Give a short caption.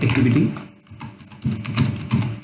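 Typing on a computer keyboard.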